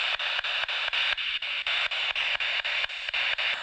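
Spirit box sweeping through radio stations: steady static with a click about five times a second as it jumps from station to station, the device used for hoped-for spirit replies.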